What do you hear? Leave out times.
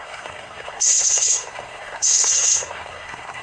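Female robin (red-billed leiothrix, the 'Pekin robin') lure call.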